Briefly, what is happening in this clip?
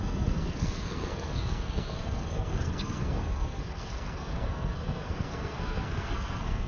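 Wind buffeting the microphone and choppy water splashing around a small trolling fishing boat: a steady low rumble with a few faint ticks.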